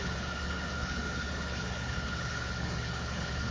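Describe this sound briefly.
Steady background hum and hiss with a faint high whine, unchanging throughout, with no distinct events.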